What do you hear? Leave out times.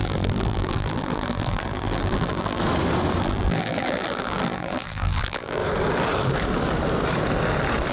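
Skateboard wheels rolling over rough pavement, a continuous grinding rumble, broken several times by sharp clacks of the board popping and landing.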